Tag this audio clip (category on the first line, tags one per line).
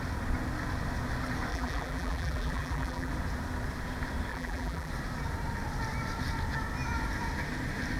Soundscapes > Nature
natural-soundscape
raspberry-pi
alice-holt-forest